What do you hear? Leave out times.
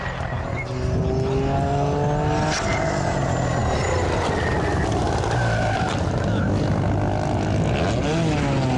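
Toyota GR Yaris's turbocharged three-cylinder engine revving hard through the gears, its pitch climbing and dropping repeatedly as the car is thrown through tight corners, with tyres squealing and skidding in places.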